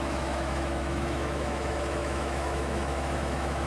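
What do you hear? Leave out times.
Iseki rubber-tracked tractor's diesel engine running steadily while the tractor crawls along a dirt path, one even engine note with no revving.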